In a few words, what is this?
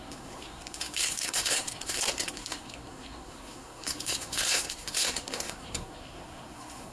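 card pack wrapper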